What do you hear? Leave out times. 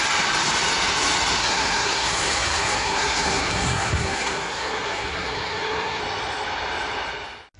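Container wagons of a long intermodal freight train rolling past, a steady loud noise of wheels on the rails.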